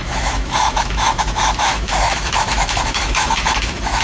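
Black felt-tip marker drawing on a cardboard toilet paper roll: a soft scratching rub in a quick series of short strokes.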